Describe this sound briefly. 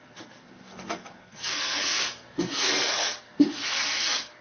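Wax paper rubbed by hand over a painted canvas, spreading clear gesso.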